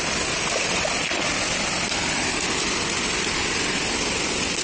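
Steady hiss of river water, with a few short sharp clicks scattered through it.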